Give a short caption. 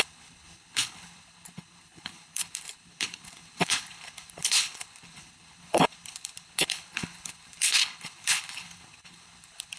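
Wood fire crackling in a stove.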